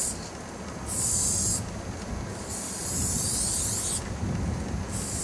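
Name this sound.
spray can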